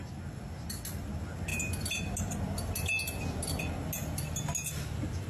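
Light clinks and taps of metal and glass kitchenware, a dozen or so sharp ringing strikes over a few seconds, over a low steady hum.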